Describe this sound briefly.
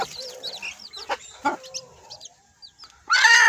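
Chicks peeping rapidly and continuously while a hen clucks to them.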